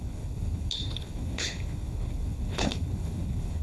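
Two sharp small clicks about half a second apart, then a short, softer sound near three seconds in, over quiet room noise.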